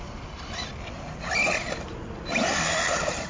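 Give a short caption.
Arrma Talion 6S RC truck driving through high grass, its electric motor whining up and down with the throttle.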